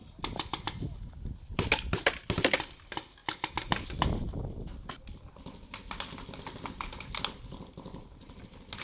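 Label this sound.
paintball marker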